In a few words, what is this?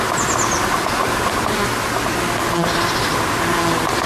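horse fly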